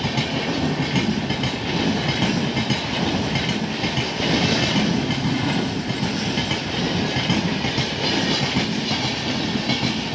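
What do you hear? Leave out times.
Express train of LHB coaches hauled by a WAP-7 electric locomotive passing close at full speed.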